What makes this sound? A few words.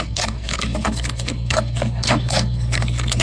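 spoon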